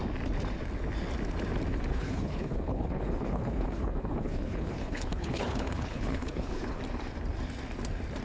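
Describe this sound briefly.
Mountain bike riding dirt singletrack: steady wind rush over the microphone, with a few sharp clatters from the bike over bumps.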